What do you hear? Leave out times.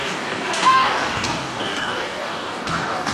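Basketball bouncing on a hardwood gym floor during play, with short high sneaker squeaks and the voices of players and spectators calling out.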